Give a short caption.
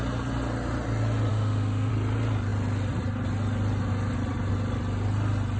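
Small ATV (four-wheeler) engine running steadily while under way, a low, even drone heard from on board the moving vehicle.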